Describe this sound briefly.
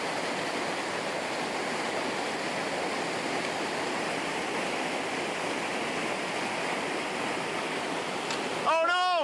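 Fast river current rushing steadily over shallows.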